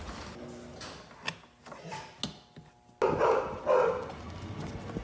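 Garage door opener running as the garage door rolls up, stopping about one and a half seconds in, followed by a couple of sharp clicks. Two loud, short sounds come about three and four seconds in.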